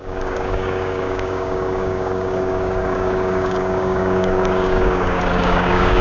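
Outboard motor on an inflatable boat running at speed on the water, a steady engine drone with some hiss that slowly grows louder as the boat draws nearer.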